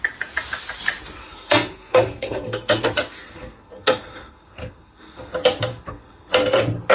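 Hand tool working a fastener loose at the bottom of a Suffolk Super Colt mower's engine cowling: a quick run of small ticks in the first second, then scattered metal clicks, clinks and knocks.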